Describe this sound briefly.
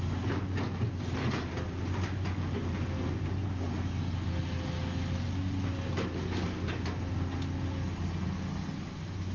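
Sumitomo SH200 crawler excavator's diesel engine working steadily under load, with its bucket scraping and knocking against broken asphalt and concrete chunks.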